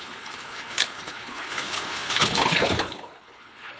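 Leaking waterfall fixture being wrenched out of a turtle tub: rough scraping and cracking with some water noise, a sharp knock about a second in and the loudest crunching burst about two and a half seconds in, then it falls quieter.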